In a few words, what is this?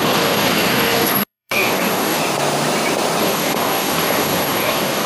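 vehicle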